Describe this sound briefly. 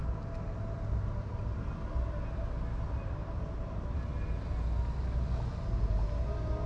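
A car's engine and tyre rumble heard from inside the vehicle as it creeps forward through a drive-thru lane: a steady low drone with a faint steady whine above it.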